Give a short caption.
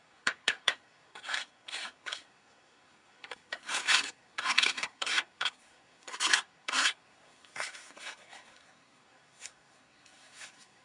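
Steel bricklaying trowel scraping and scooping wet cement mortar and tapping red bricks into place, in clusters of quick scrapes and taps with short pauses between.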